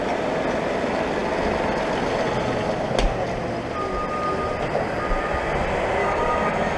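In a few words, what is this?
tractor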